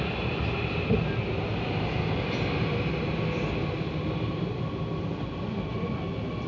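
Seoul Subway Line 2 train running, heard from inside the car as it pulls into a station: a steady rumble of wheels on the rails with a whine from the motors, and a single clunk about a second in.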